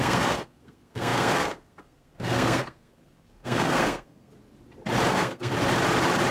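Baby Lock Imagine serger running in short stop-start bursts while it overlocks a stretched knit cuff onto a sleeve: five runs of about half a second each, then a longer run of about a second near the end.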